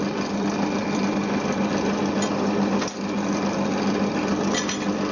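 Small bench drill press running steadily with its motor hum. A few metallic clicks come as the steel sheet plate is handled and shifted on the drill table, the clearest a little past halfway.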